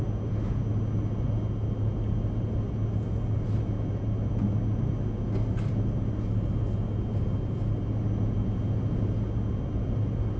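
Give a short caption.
Biological safety cabinet's blower fan running steadily: an even airflow rush over a low hum, with faint high whining tones.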